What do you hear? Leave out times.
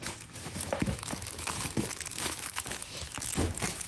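Cardboard and paper packaging rustling and crinkling as a small box is handled and opened by hand, with scattered light knocks and clicks.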